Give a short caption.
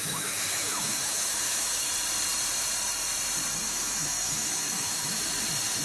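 Milling machine cutting aluminium: an 8 mm end mill machining bolt-head pockets into a plate, running steadily.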